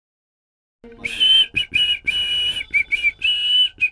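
About a second of silence, then a person whistling a cheerful tune in short, clear notes, some held, one dipping in pitch.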